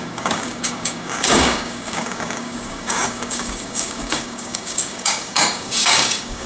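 Dishes and utensils handled in a kitchen: a sharp knock about a second in, then scattered light taps and clinks, over a faint steady low hum.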